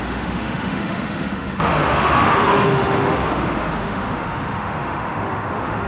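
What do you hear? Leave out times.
Boeing 777-200 jet engines running.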